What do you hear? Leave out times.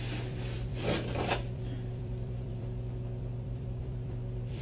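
Steady low electrical hum of an old surveillance recording in a small room, with scattered soft rustles and light knocks of someone shifting at a table.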